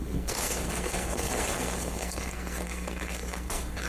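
Plastic wrapping crinkling and packing peanuts rustling as a bagged part is lifted out of a box of peanuts and handled, with a single sharp click near the end.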